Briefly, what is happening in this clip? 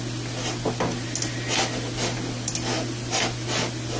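Scattered mouse clicks, about a dozen at irregular intervals, over a steady low hum.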